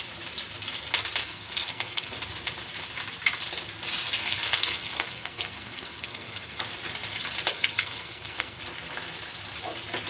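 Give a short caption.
Flour-dusted, spice-braised chicken pieces frying in hot oil in a steel wok: a steady sizzle thick with small crackling pops, swelling louder several times.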